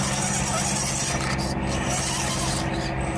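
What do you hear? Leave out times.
Axial SCX10 RC crawler's small electric motor and gearing running with a steady hum as the truck crawls, with its tyres rubbing and scraping on the logs.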